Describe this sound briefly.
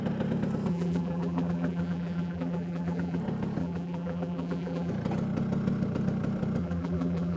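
Vespa scooter's P200E two-stroke 200cc engine running steadily at low revs.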